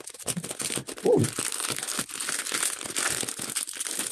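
A plastic-wrapped cardboard parcel being cut and torn open by hand: plastic film and paper crinkling and crackling throughout, with a louder moment a little over a second in.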